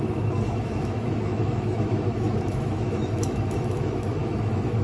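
Steady low mechanical hum, like a fan or motor running, with a couple of faint clicks.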